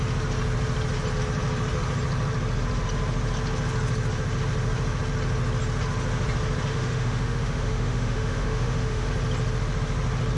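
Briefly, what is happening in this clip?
Steyr 964 Turbo tractor's turbocharged diesel engine running steadily under load, heard from inside the cab, with a steady whine over the low drone as it drives a PTO-powered rotary rake.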